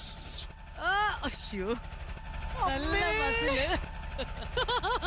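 A man's voice through a stage microphone making drawn-out, sliding vocal sounds, ending in a quick run of short rising-and-falling calls, over a steady low engine-like rumble. A short hiss opens it.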